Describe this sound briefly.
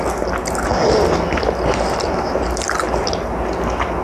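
A person eating rice and curry by hand: chewing, with many small irregular clicks and crunches, and fingers mixing food on a plate.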